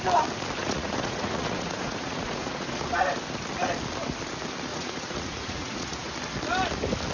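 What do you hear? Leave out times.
Steady rain falling, with faint voices heard briefly a few times.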